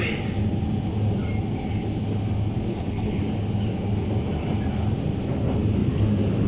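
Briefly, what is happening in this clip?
Siemens C651 metro train running at speed, heard from inside the car: a steady low hum over the rumble of wheels on the track.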